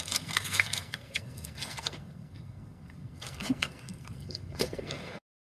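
Irregular crunching and crackling clicks, densest at first, easing off, then picking up again before the sound cuts off abruptly about two thirds of the way through.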